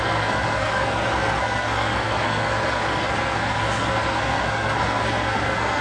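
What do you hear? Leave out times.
Log truck's diesel engine running with a steady, unchanging drone.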